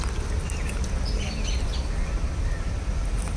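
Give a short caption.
Outdoor ambience: a steady low rumble with faint bird chirps here and there, and a few faint clicks.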